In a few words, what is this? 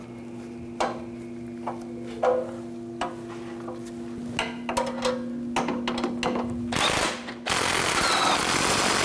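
impact wrench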